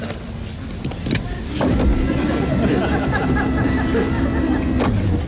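Photo booth's print-processing machinery whirring steadily for about three seconds, starting with a knock and cutting off with a click; a few knocks come before it.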